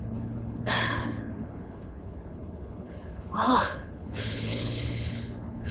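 A trapped, aggressive cat hissing several times: a short hiss about a second in, a sharp one past halfway, then a longer hiss near the end.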